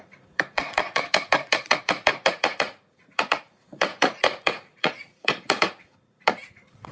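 Hammer driving nails through a pine board into a wooden frame: a quick run of about a dozen sharp strikes, a short pause, then another, slower series of strikes.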